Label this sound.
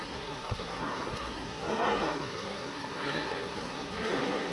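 breathing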